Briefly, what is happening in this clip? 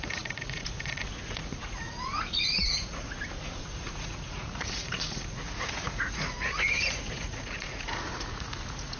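Wild birds calling.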